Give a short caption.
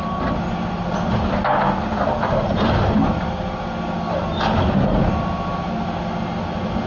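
Dennis Elite 2 refuse truck running steadily at the kerb while its rear bin lifts tip wheelie bins, with repeated loud bangs and clatter as the bins hit the lift and are shaken out into the hopper.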